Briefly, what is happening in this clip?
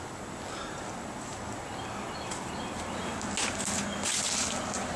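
Loose paper rustling as it is picked up and handled.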